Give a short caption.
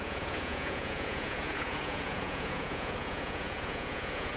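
Motorcycle engine running steadily while riding at road speed, with wind rushing over the microphone.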